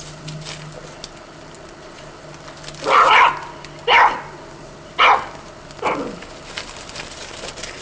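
Terrier barking: three loud, sharp barks about a second apart, then a fainter one that falls in pitch.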